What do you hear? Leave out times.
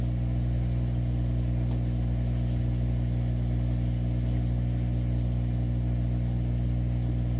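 Steady electric hum of aquarium equipment, a low buzz with a stack of even overtones that holds constant throughout.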